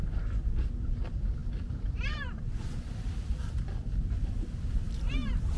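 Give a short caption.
Seagulls calling.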